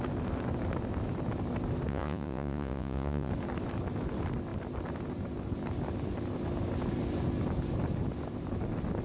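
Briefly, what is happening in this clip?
Wind buffeting the microphone on a fast-moving motorboat, a loud steady rush over the motor and water noise.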